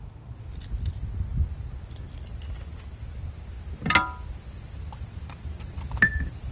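Stainless-steel garlic press and chef's knife clinking over a small ceramic bowl: scattered light clicks, then two sharp ringing clinks about three and a half and five and a half seconds in.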